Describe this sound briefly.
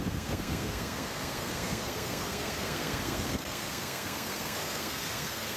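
Typhoon wind and heavy driving rain: a dense, steady rush of noise with the wind buffeting the microphone.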